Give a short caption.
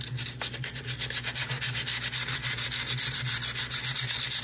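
Very fine sandpaper rubbed by hand in quick back-and-forth strokes over a painted wooden tray, lightly distressing the stenciled paint lettering.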